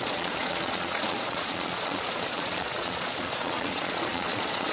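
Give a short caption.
A pan of beef-skin stew simmering in its sauce: a steady bubbling, sizzling hiss.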